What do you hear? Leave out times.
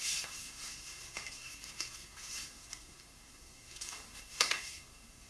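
A sheet of paper being folded into a paper plane: irregular rustling and crinkling as it is handled and turned, with crisp snaps when folds are pressed and creased flat, a few of them sharper than the rest.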